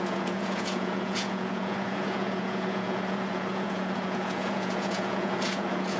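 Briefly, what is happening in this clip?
Volvo B10BLE bus's engine cooling fan hoovering.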